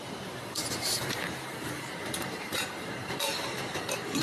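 Kittens eating from small metal food bowls: irregular sharp clicks and clinks of teeth and food against the metal, the loudest about three and a half seconds in.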